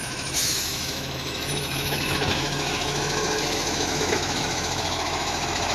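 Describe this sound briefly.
Iveco ACCO garbage truck's diesel engine running.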